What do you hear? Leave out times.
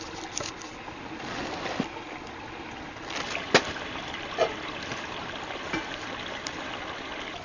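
Small stream trickling steadily, with a few short sharp clicks and knocks over it.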